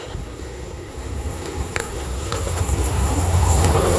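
A train approaching the level crossing, its low rumble growing steadily louder, under a steady high-pitched chirr. Two sharp clicks come about halfway through.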